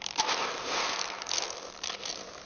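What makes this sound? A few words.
rustling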